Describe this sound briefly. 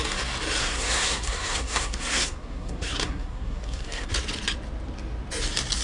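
Polystyrene foam packing block rubbing and scraping against the inside of a cardboard box as it is worked out.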